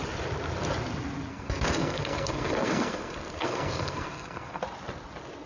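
Mountain bikes rolling over a dirt trail: tyre noise with a few sharp knocks and rattles from the bikes over bumps, fading away near the end.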